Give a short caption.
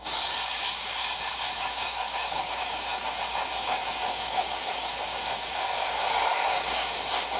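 Airbrush spraying thinned paint with a steady hiss of compressed air.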